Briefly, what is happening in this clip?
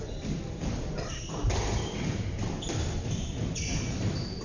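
Squash rallies: repeated sharp thuds of the ball struck by rackets and hitting the court walls, coming in quick irregular runs, with voices between points.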